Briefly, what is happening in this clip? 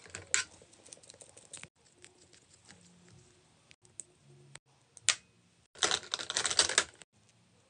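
Plastic cosmetics being handled: light clicks and clattering of plastic cases, caps and bottles against an acrylic makeup organizer, with two longer rattling stretches and several sharp single clicks.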